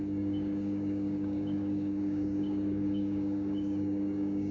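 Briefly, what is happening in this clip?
Microwave oven running on high power.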